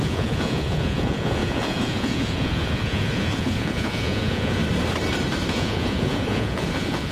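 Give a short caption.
Freight train of covered hopper cars rolling past at steady speed: a continuous rumble of steel wheels on rail, with repeated clicks and clacks as the wheels cross rail joints.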